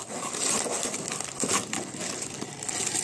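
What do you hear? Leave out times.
Honeycomb kraft paper cushioning wrap crinkling and tearing as it is pulled open by hand, a steady run of small crackles.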